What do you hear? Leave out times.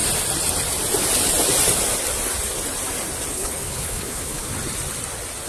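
Sea waves washing in over rocks.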